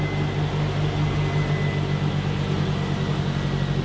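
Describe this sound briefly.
The 1988 Toyota Celica All-Trac beeps rapidly and steadily.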